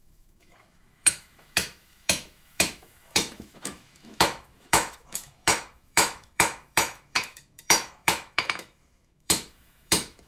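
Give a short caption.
Blacksmith's hand hammer striking a steel drift down through a punched slot in a red-hot bar on the anvil, opening the hole out.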